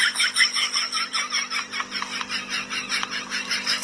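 Cat exercise wheel turning with a cat inside: a rapid, even rattle of about five or six clicks a second over a low steady hum.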